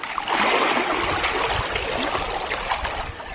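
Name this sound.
wind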